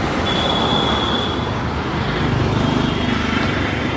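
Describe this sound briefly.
City street traffic noise: motor vehicles passing, a steady rumble and hiss that swells and ebbs.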